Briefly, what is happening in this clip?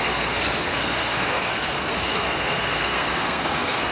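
Filled glass soda bottles jostling and clinking against one another as they ride a bottling-line conveyor, over the steady running of the line's machinery. It is a dense, unbroken clatter at an even level.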